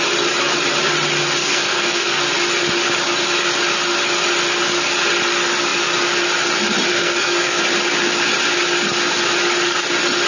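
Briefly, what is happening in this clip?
Steady hiss of workshop machinery running.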